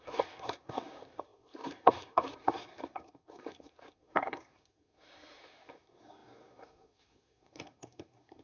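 Wire brush scrubbing a small brass lantern burner cap on a wooden bench, quick scraping strokes about three a second, to clean off the pinkish tint left by a vinegar soak. About halfway through, softer rubbing with a cloth takes over; the scraping dies away and it goes quiet near the end.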